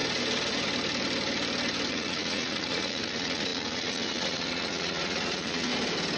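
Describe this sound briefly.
Homemade vibrating sieve for crushed-glass blasting media running: a steady mechanical hum and rattle from the shaking steel frame and screen, with crushed glass sifting through and pouring out.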